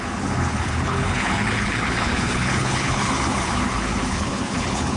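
A car driving slowly close by: a steady low engine hum with road and tyre noise that swells a little midway.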